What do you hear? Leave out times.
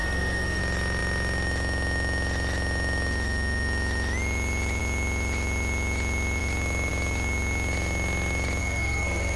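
Harsh noise wall: a dense, unbroken wall of distorted noise with a heavy low hum beneath.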